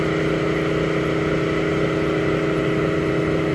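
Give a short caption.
Longer Ray5 10 W diode laser cutter at work: the gantry's stepper motors whine steadily over the hiss of the laser module's cooling fan.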